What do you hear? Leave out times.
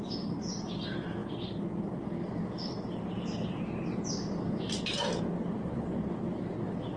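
Small birds chirping in many quick, irregular short calls over a steady low hum. Two sharp clicks.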